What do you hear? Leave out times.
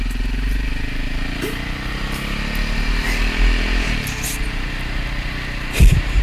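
KTM 450 EXC's single-cylinder four-stroke engine under way.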